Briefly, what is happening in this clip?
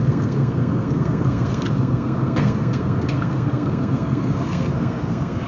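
Steady low rumbling noise.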